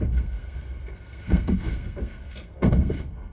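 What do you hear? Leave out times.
A heavy sheet of wafer board knocking and thudding against the galvanized steel IKEA Skorva bed rails as it is lifted in, set down and shifted into place: a string of sharp thumps.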